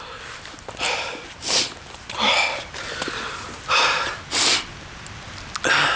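A man breathing hard and out of breath from climbing, with about six heavy, rasping breaths roughly a second apart.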